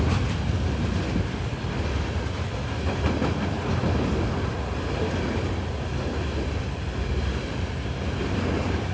Close freight train on bridge, walkers pass by, Vltavanů, Praha, Czechia - Close freight train on bridge, 4 walkers pass by